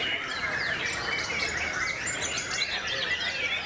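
Many white-rumped shamas (murai batu) singing at once in competition: a dense, unbroken chorus of overlapping whistles, quick rising and falling notes and rapid trills.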